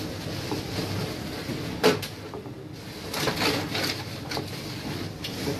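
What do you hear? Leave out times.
Wooden spoon stirring curry in a clay pot, knocking against the pot's side and rim several times at irregular intervals.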